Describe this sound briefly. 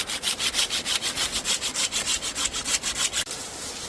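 Steady rasping strokes, like a hand saw or a blade scraping.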